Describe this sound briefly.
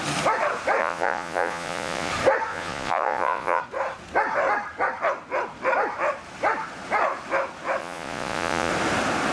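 A dog and sea lions barking back and forth at each other in quick runs of short barks, with surf washing on the beach between the runs.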